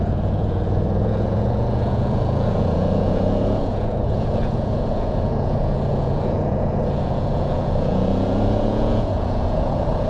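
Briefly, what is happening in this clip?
2023 Yamaha R1's crossplane inline-four engine pulling under acceleration.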